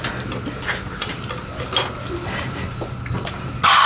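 A few faint, scattered light clicks and taps from handling a tall drinks glass as it is garnished with a mint sprig and a straw. Just before the end, a loud short vocal exclamation.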